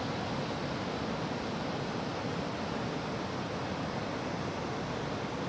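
Ocean surf breaking and washing up a sandy beach, a steady, unbroken rushing noise.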